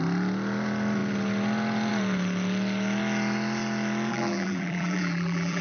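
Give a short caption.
Mud truck's engine revving hard and held at high revs as the truck drives through a mud bog. The pitch drops briefly and climbs back again several times.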